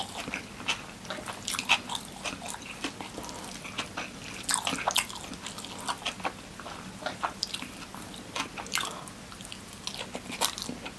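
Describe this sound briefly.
Close-miked chewing of chicken biryani eaten by hand: a stream of short, irregular mouth clicks and crunches.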